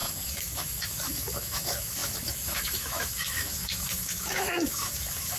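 Scattered light clicks and taps of forks and a knife against plates and a bowl during eating, with a brief voice sound with falling pitch near the end.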